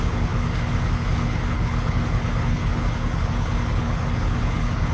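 Dump truck's diesel engine running at a steady speed, a constant low drone with no change in revs.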